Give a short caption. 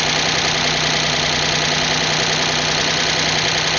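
Nissan VG33E V6 idling with its right-side valve cover off, so the exposed rocker arms and hydraulic lifters are heard directly as a loud, steady mechanical clatter. The engine runs as oil works up to the right-bank rockers and lifters.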